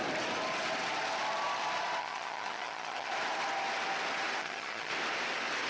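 Large convention-hall audience applauding steadily, with some voices calling out in the crowd.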